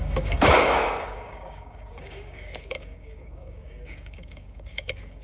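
A single gunshot cracks about half a second in and echoes briefly around the indoor range. Afterwards come a few faint clicks of brass cartridges being handled and pressed into a magazine.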